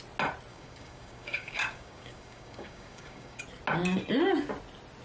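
Eating utensils clinking sharply against a plate a few times during a meal, with a short vocal sound about four seconds in.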